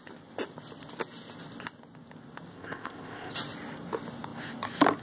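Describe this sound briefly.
A baby being spoon-fed oatmeal: scattered small clicks and smacks from the spoon and the baby's mouth.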